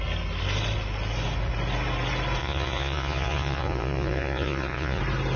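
Off-road truck engine running steadily at low revs, its note firming up about a second in and rising a little in pitch near the end.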